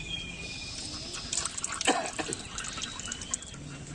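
Small birds chirping in short, high calls near the start and again about three seconds in. Around the middle there are a few sharp clicks and one louder knock. Under this, a thin stream of cooking oil trickles into a metal wok.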